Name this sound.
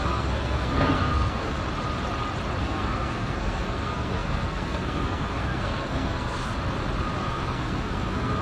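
reversing alarm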